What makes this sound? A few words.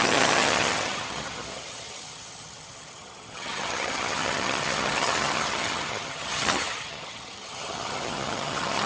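ocean waves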